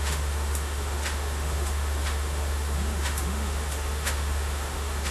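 A clock ticking steadily about once a second over a constant low hum, with a few fainter, sharper clicks in between.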